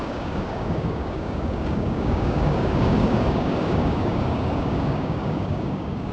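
Sea waves breaking and washing, swelling to a peak about two and a half seconds in and then easing, with wind rumbling on the microphone.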